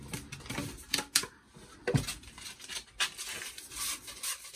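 White PVC drain pipe being handled and rubbed: a string of short scraping strokes and light knocks, coming a few a second in the second half.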